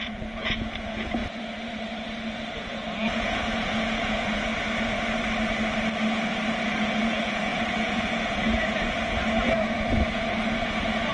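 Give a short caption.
Rushing river rapids: a steady roar of fast-flowing water.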